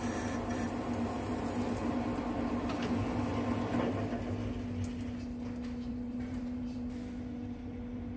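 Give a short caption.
Centre lathe running while a boring bar cuts the inside of a thick-walled steel tube, a steady machine hum.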